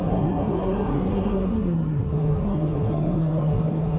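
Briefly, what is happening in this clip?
A modified Peugeot 106 Quicksilver's engine is pulling hard at high revs, heard from inside the cabin over steady tyre and road noise.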